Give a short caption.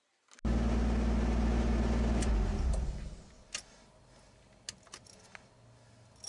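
A Nissan Skyline R32's engine running, heard from inside the cabin.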